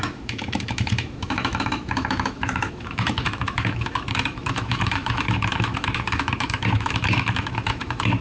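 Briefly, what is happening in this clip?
Fast typing on a Gamdias Hermes E3 60% mechanical keyboard modded with pennies sealed in resin, foam, painter's tape on the PCB and lubed stabilizers, a steady stream of key clacks picked up by a camera's built-in microphone.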